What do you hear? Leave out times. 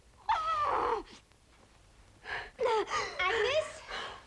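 A woman in labour gasping and crying out in pain: a quick run of short gasps.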